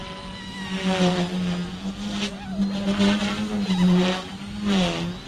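OMPHobby M1 electric RC helicopter in flight: a buzzing whine from its rotors and motor that wavers up and down in pitch as it manoeuvres, swelling louder several times.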